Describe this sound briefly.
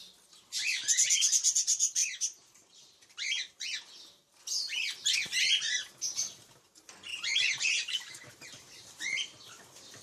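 Caged ringneck parakeets at a feeding bowl.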